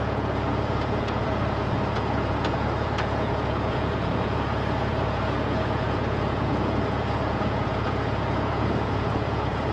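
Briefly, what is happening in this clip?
Heavy-duty tow truck's diesel engine running steadily at idle.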